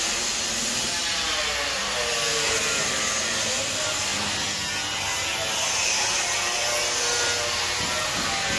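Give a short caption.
A power tool working steel in a metal fabrication shop: a continuous loud, harsh grinding noise whose pitch wavers, dipping and rising as the tool is loaded.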